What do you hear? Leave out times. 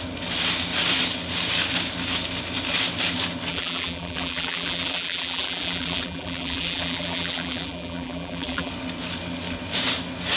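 A plastic bag crinkling and crackling irregularly as it is pulled off a 15-inch subwoofer.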